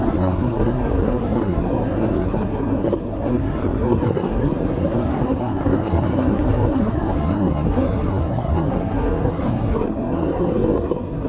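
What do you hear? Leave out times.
Electric skateboard riding at speed along a paved path.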